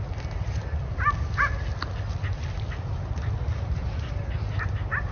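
A dog barking a few short times in the distance, two barks close together about half a second in and another near the end, over a steady low rumble.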